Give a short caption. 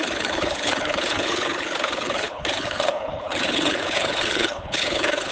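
Turning tool cutting a spinning wooden disc on a wood lathe: a loud, rough scraping noise over the steady hum of the lathe, breaking off briefly several times as the cut pauses.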